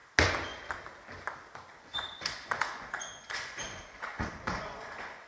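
Table tennis rally: the celluloid ball clicking off paddles and the table in quick succession. A heavy thump about half a second in is the loudest sound, with another near the end, and a few short high squeaks come in the middle of the rally.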